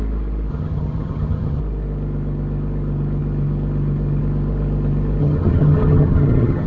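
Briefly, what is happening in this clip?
Straight-piped 2022 BMW 840i's 3.0-litre turbocharged inline-six cold-starting.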